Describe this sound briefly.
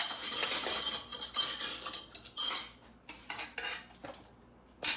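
Metal tongs clinking and scraping against a glass baking dish while marinated meat is turned.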